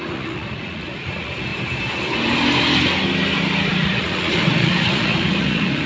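A motor vehicle engine running close by, growing louder about one and a half seconds in and staying loud.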